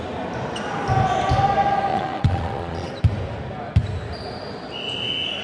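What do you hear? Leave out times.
Volleyball bouncing on a wooden sports-hall floor.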